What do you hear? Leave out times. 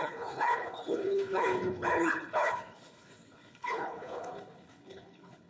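Kennel dogs barking and yelping in short bursts.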